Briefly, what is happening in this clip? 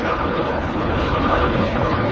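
Jet engines of a Boeing 747 airliner heard at a distance.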